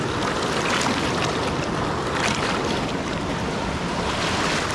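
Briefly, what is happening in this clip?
Steady rush of moving water.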